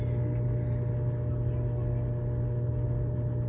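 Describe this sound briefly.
Submersible aquarium water pumps and filters running, a steady low electric hum.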